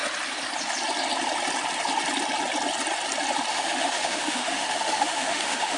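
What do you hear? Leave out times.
Creek water running over a small rocky cascade: a steady rush of water.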